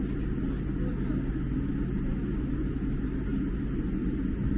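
Steady low rumble inside a jet airliner's cabin as it taxis, the engines running at low power while it rolls along the taxiway.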